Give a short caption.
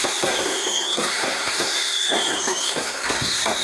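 Consumer firework cake firing shot after shot: a dense run of bangs and crackling.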